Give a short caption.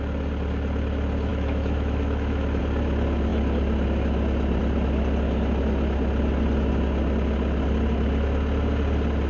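Bobcat skid-steer loader's engine running steadily at idle, heard close up with a deep, constant hum.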